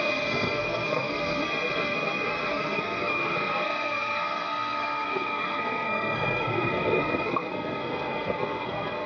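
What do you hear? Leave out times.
Underwater ambience picked up by a camera in its housing: a steady mechanical hum of several held tones.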